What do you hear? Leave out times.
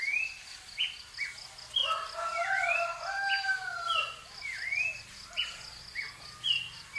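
Outdoor ambience of birds and insects.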